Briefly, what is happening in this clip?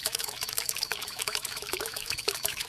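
Running water: a stream or small cascade flowing and splashing steadily over rocks.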